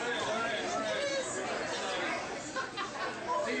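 Several people talking at once, their voices overlapping into steady chatter.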